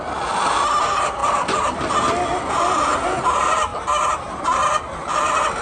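A flock of laying hens clucking, calls following one after another with short pauses.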